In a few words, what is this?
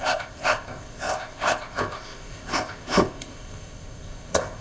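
scissors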